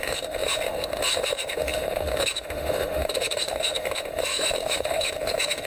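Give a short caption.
Mountain bike ridden fast on a dirt trail, heard from a camera mounted on the bike: a steady rush of wind and knobby tyres rolling over dirt, with constant rattles and knocks as the bike jolts over bumps.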